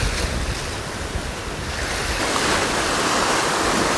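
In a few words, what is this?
ocean waves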